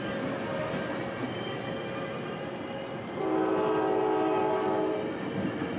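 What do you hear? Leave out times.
Sounder commuter train departing, its locomotive horn sounding a chord in blasts.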